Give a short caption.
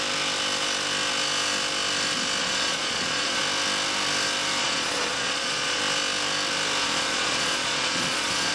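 Air-conditioner compressor in a homemade ice-maker running steadily under load, with a loud, even hiss over its hum, as refrigerant is let in through the low-side gauge and charging hose.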